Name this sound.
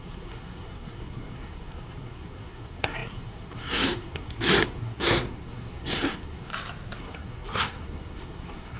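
noodle slurping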